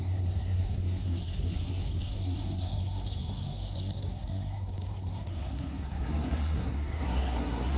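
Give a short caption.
Deep, loud exhaust rumble of modified American sports cars, a Chevrolet Corvette and a Camaro on drag wheels, rolling slowly out of a lot.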